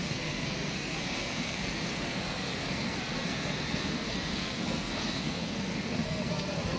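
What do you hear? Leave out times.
Cold lahar, a volcanic mudflow of water, sand and debris, rushing fast down a river channel: a loud, steady rushing of churning muddy water with no breaks.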